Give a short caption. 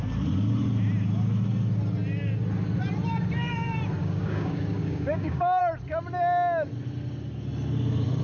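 Ultra4 rock-racing buggy engine revving hard in repeated bursts as it crawls over boulders, its pitch climbing and falling again and again.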